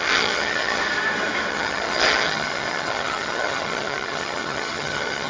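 Steady mechanical din of a funfair, with two short hissing bursts about half a second and two seconds in.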